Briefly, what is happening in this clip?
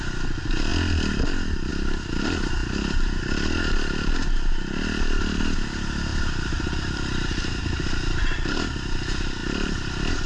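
Dirt bike engine ridden hard in a race, its pitch rising and falling again and again as the rider works the throttle and gears. Clattering runs under it, with a few sharp knocks.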